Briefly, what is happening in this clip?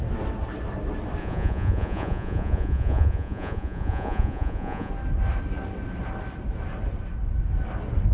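Jet airliner's engines passing.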